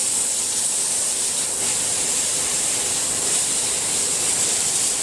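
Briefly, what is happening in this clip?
Compressed-air blow gun hissing steadily as it blasts through a small wire-mesh gauze container, blowing solvent off small parts held inside it. A faint steady hum sits underneath.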